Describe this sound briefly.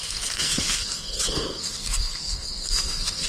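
A small knife scrapes and clicks against soil and mushroom stems, cleaning the dirt off the bases of freshly dug yellow Amanita mushroom eggs. The scraping comes in short, uneven strokes over a steady, faint high-pitched drone.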